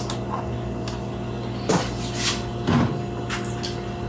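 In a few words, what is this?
kitchen handling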